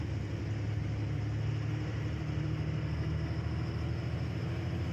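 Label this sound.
truck engine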